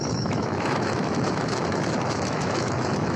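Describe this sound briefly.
Wind buffeting the microphone of a moving motorbike, a steady loud rush over the bike's road and engine noise.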